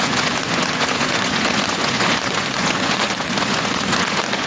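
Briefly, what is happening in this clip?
Rain falling steadily, a dense hiss of many small drop hits.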